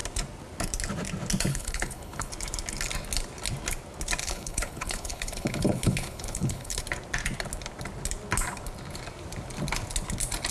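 A plastic pry tool clicking and scraping against a lithium hybrid battery blade's plastic housing and wiring as the balance-board cables are prised loose: a run of small, irregular clicks and taps.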